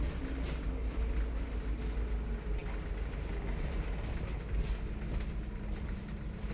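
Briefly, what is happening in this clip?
Alexander Dennis Enviro400 MMC double-decker bus engine running loud as the bus drives, heard from inside the passenger saloon.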